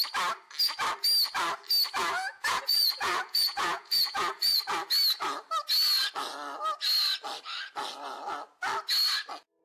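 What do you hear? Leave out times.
Donkey braying.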